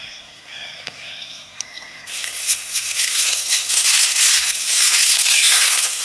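Dry fallen leaves crackling and rustling under a long-tailed macaque as it walks and forages through the leaf litter. The crunching starts about two seconds in and is densest in the middle.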